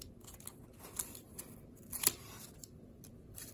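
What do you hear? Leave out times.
Cardboard packaging being opened: tearing, with scattered sharp taps and knocks as it is handled.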